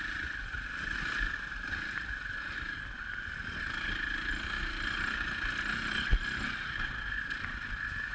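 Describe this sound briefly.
KTM dirt bike engine running steadily under way, with irregular thumps from the bike jolting over the rough dirt trail.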